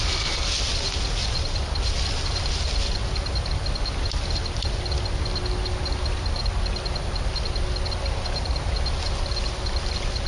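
Rustling of a bundle of dry grass tinder being handled, then two sharp clicks about half a second apart as a Bic lighter is flicked to light it.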